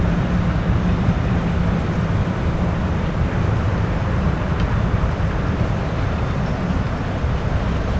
Steinbruch Steeden, Deutschland - lime stone quarry ambience, stone shredder
lime stone quarry ambience, sound of stone shredder at work
(Sony PCM D50, Primo EM272)
Hessen, Deutschland, 7 February